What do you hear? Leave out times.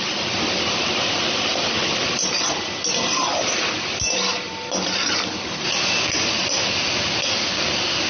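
Metal spatula stirring and scraping a frying vegetable mix in a metal kadai, with frequent short clinks and scrapes against the pan over a steady sizzle.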